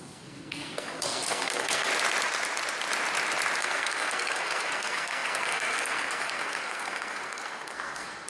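Audience applauding: it starts with a few sharp claps about half a second in, swells into steady applause, and fades near the end.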